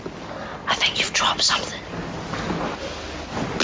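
Whispering voices, with a short louder sound near the end.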